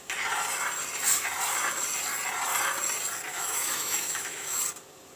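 Jaggery, coconut and chana dal filling bubbling at a boil in a steel pan while being stirred with a spoon over a high flame: a steady hiss-like bubbling with a few light scrapes. It stops suddenly near the end.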